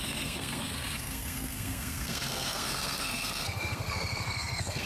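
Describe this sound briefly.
The small drive motor of a homemade tracked model bulldozer whines with a wavering pitch, and its chain drive and tracks run as it pushes sand. The sound changes abruptly several times.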